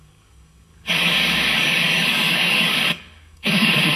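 FM radio reception from a Bluetooth USB player module's tuner, played through its speaker while it is tuned from a phone app. It is silent for about a second, then gives about two seconds of steady hissy, noisy reception, mutes for half a second as it steps to a new frequency, and comes back near the end.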